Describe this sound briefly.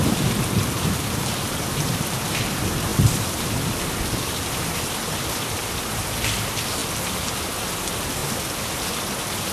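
Steady rain hissing, with rolling thunder.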